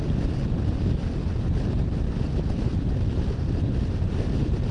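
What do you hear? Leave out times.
Wind buffeting the microphone of a camera on a KTM 1290 Super Duke R at riding speed, steady and heavy in the lows, with the bike's V-twin engine running underneath.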